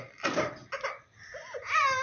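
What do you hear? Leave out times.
A young child laughing in several bursts.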